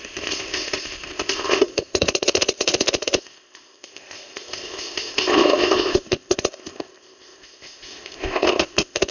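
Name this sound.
paintball marker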